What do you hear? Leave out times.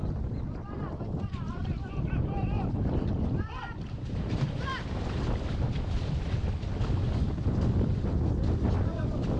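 Wind rumbling on the microphone over splashing water from outrigger canoe paddle strokes, with scattered short shouts from the crew.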